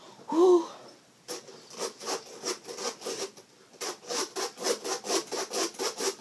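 Quick back-and-forth rubbing or scraping strokes, speeding up to about four a second, as if something is being rubbed against a hard surface. A brief voice sound comes about half a second in and is the loudest moment.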